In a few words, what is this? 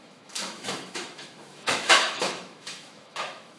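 balloon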